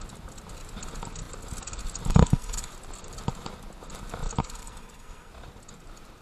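Mountain bike rattling and crunching downhill over a rough dirt trail. A hard knock comes about two seconds in, from a jolt or landing, with two smaller knocks after it.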